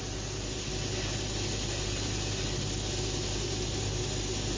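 Sandblast cabinet's gun blasting 60-mesh aluminium oxide grit onto a metal tube: a steady hiss over a steady low hum, growing a little louder about a second in.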